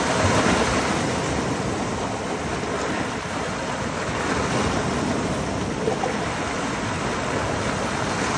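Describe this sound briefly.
Small Adriatic Sea waves washing over a low rocky shore.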